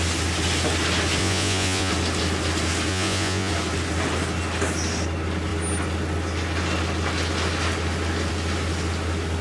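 Tipper truck's engine running steadily with a low hum, while a load of wood chips slides off the raised dump bed and pours out past the swung-open tailgate in a continuous even rush of noise.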